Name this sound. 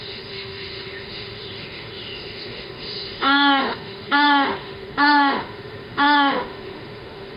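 bird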